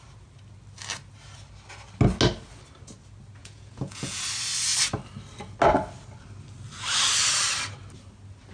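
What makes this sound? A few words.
sponge wiping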